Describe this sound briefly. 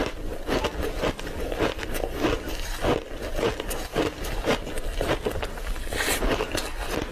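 Mouthful of block ice frozen with mixed berries and coated in matcha powder being chewed close to the microphones.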